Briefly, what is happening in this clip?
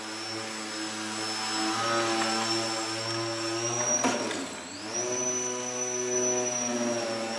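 Electric motor and propeller of a small duck-shaped indoor RC flying model, whining steadily.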